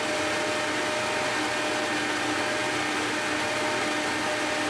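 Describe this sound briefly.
High-powered countertop blender running at a steady full speed with a constant motor whine, churning a thick green smoothie of kale, fruit and water.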